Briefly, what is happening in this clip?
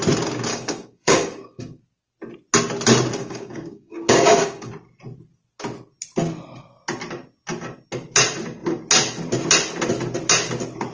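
Phillips screwdriver working the motherboard mounting screws in a steel PC case: a run of irregular metal clicks and taps.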